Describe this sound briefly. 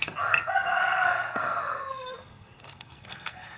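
Two sharp clicks.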